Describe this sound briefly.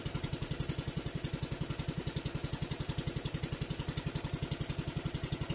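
Outrigger boat's inboard engine running with a rapid, even beat.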